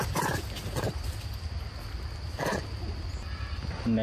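Short, harsh calls from a macaque: two at the start, another about a second in and one near three seconds.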